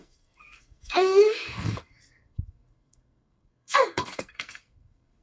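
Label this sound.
voice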